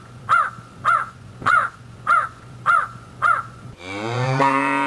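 A crow cawing seven times in a steady, even series, then a cow mooing in one long, low call that starts about four seconds in.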